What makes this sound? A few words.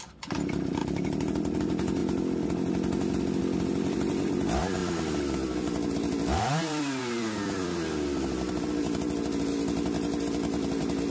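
chainsaw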